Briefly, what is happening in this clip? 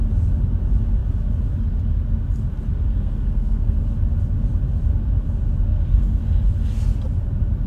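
Low road and engine rumble heard from inside a car as it pulls away and drives slowly along a street.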